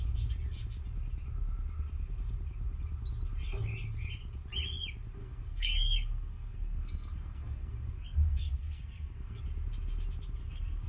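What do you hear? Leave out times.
Canaries giving short, scattered chirps and calls, a few at a time, over a steady low rumble.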